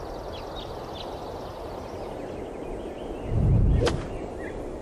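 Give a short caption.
Steady outdoor hiss with small birds chirping now and then.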